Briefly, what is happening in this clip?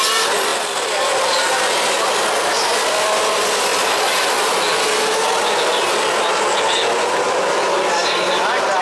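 Formula 1 cars' 1.6-litre V6 turbo-hybrid engines running around the street circuit, heard from the grandstand as a continual overlapping mix of engine notes rising and falling as cars pass and change gear, with voices underneath.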